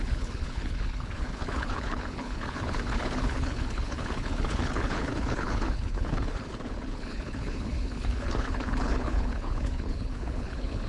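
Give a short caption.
Wind rumbling over an action camera's microphone as a mountain bike rolls fast down a loose dirt and gravel singletrack, with tyre crunch and rattles and clicks from the bike over rough ground.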